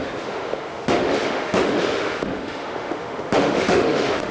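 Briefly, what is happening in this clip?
Geisha 1740 Double Demolition firework cake firing shot after shot.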